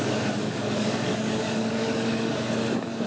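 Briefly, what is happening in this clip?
ATV engine running steadily at a fairly constant pitch while riding, with a broad noisy hiss over it.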